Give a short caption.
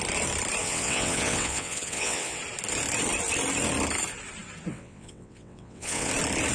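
INGCO 1050-watt rotary hammer in hammer-only mode, driving a flat chisel into a concrete hollow-block wall to chip out a wiring groove: loud rapid hammering with chipping of the block.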